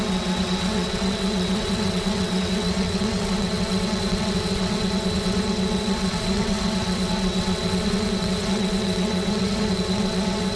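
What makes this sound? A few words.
drone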